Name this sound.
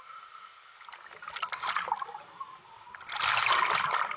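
water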